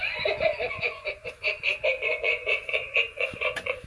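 Gemmy hanging light-up reaper head playing a recorded evil laugh through its small built-in speaker: a drawn-out voice at first, then a rapid ha-ha-ha of about six pulses a second that stops just before the end.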